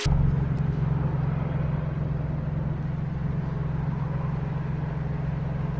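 A brief burst of noise, then a steady low hum of an engine idling.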